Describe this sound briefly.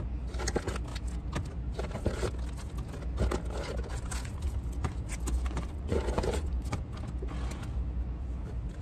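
Capri Sun foil drink pouches crinkling and clicking as they are handled and set into a plastic bin in a fridge. Under them runs a steady low rumble from construction work.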